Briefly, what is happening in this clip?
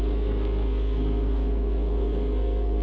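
Fishing boat's engine running steadily at a constant speed, a loud, even drone with a deep rumble.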